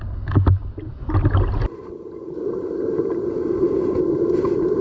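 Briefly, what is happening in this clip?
Ocean surf sloshing and splashing around a water-level camera in heavy shorebreak.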